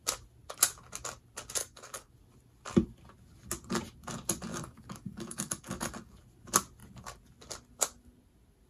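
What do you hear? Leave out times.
Plastic speed-cube puzzle being turned fast: an irregular clatter of clicks in spurts, with a few louder knocks and short pauses.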